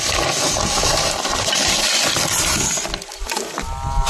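Woven plastic sack rustling, with light clicks of bamboo sticks knocking together as they are handled and pulled out of it.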